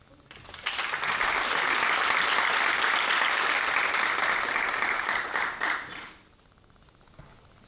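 Audience applauding. Dense clapping starts about half a second in, holds for about five seconds and dies away.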